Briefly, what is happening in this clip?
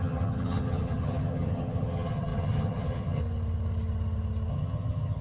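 A Farmall Cub's four-cylinder flathead engine runs steadily as the tractor drives, heard in a few separate takes whose sound changes abruptly.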